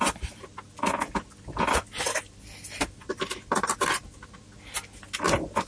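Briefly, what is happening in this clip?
Irregular clicks, taps and light knocks of hands handling components and cables inside an open desktop computer case.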